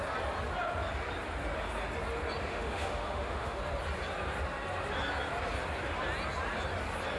Aarau, Laurenztorgasse, Night before Maienzug, Schweiz - Party atmosphere Aarau
The streets of Aarau are full of people, plastic cups and tin cans are lying on the cobble stones, people once and again kicking them, the night before Maienzug is a large party, well known from other places...
1 July 2016, 00:30